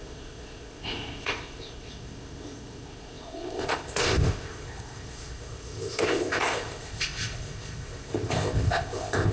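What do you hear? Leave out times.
Steel kitchenware clattering: a spoon and steel containers knock and clink against a steel kadhai in scattered single strikes.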